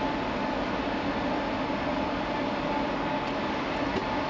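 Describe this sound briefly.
Rack-mounted servers' cooling fans running with a steady whir and a constant hum.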